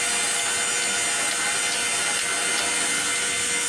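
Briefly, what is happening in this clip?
Reid surface grinder running, its wheel grinding a metal workpiece with a steady hiss over the even whine of the spindle motor as the table traverses back and forth.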